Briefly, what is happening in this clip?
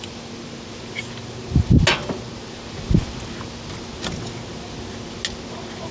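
Scattered light clicks and clinks of small hard objects being handled.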